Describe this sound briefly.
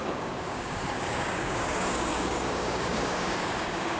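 A vehicle passing.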